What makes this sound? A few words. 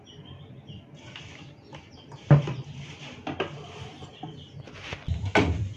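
gas stove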